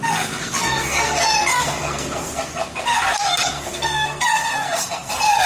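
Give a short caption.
Chickens clucking.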